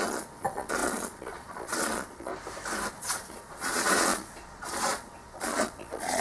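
A wine taster drawing air through a mouthful of red wine: a run of short rasping slurps, each lasting a fraction of a second, repeated through the sip.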